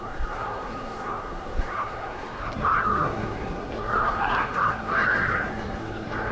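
Crows cawing in a series of calls, faint at first and louder from about two and a half seconds in.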